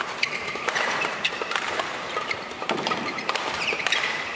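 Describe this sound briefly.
Badminton doubles rally: rackets striking the shuttlecock in quick succession as sharp clicks, and court shoes squeaking briefly on the court mat as the players lunge and turn, over the hum of a large hall.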